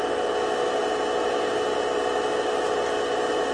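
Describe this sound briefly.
Low, steady hiss with faint constant hum tones and no distinct events: room tone and recording noise.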